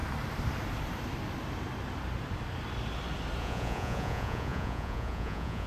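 Steady outdoor background rumble of distant road traffic, with wind on the microphone.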